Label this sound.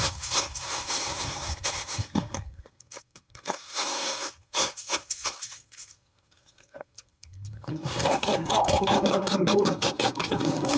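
grain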